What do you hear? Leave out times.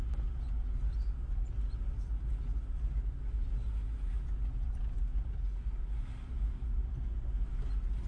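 Toyota LandCruiser 76 series four-wheel drive driving down a dirt forest track, heard from inside the cab: a steady engine and tyre rumble with a few faint knocks.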